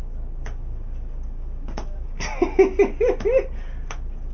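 A few sharp clicks of trading cards being set down on the playmats, with a brief burst of voice just past the middle and a steady low hum underneath.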